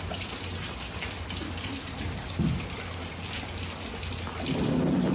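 Light rain falling on a wet concrete courtyard: an even patter with scattered sharper drop hits. A brief louder muffled sound comes about four and a half seconds in.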